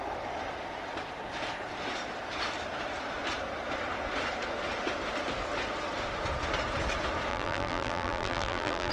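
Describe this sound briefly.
British Rail Class 47 diesel locomotive hauling a train of freight wagons past, the wheels clattering in a steady clickety-clack over the rail joints.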